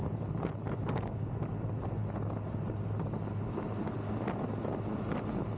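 Wind buffeting the microphone over the steady low drone of a Kawasaki Versys 1000 motorcycle's engine cruising at motorway speed.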